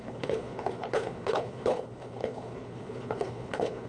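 Someone chewing a mouthful of Froot Loops cereal soaked in eggnog, heard as a run of short, irregular crunches.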